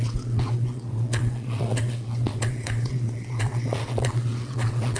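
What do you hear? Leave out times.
Irregular light clicks and taps of typing on a phone's touchscreen keyboard, over a steady low hum.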